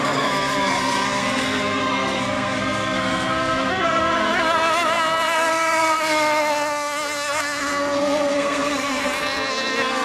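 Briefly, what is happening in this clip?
Several radio-controlled racing boat engines running at once, a high, overlapping whine whose pitches rise and fall as the boats lap the course.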